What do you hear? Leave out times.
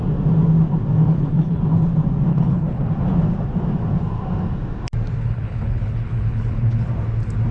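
JR Haruka airport express train running, heard from inside the carriage: a steady low rumble of wheels on track.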